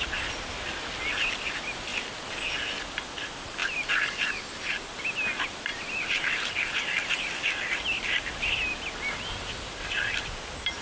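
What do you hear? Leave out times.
Small birds chirping and calling over a steady outdoor background hum.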